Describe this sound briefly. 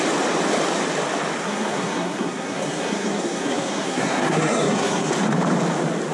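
Small ocean waves breaking and washing up a sandy beach.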